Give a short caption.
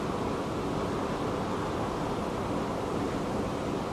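Steady, even rumbling noise of a long subway-station escalator running while riding it down.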